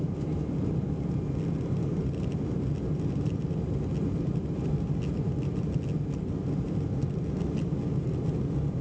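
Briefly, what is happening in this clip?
Steady engine hum and rumble inside the cabin of an Embraer 190 jet airliner as it rolls on the ground, its two GE CF34 turbofan engines running at an even setting.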